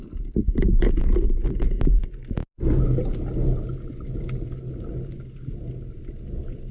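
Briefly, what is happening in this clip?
Muffled underwater sound heard through a camera's waterproof housing: a low, steady rush of moving water broken by a dozen or so sharp clicks and knocks.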